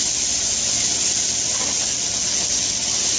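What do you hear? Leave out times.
Sea scallops and flour-dusted flounder fillets searing in hot oil in a stainless steel sauté pan: a steady, even frying sizzle, with a few light clicks.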